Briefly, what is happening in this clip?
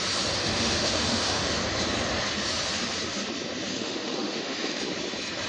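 Freight train of tank cars and covered hoppers rolling past on steel wheels and rails.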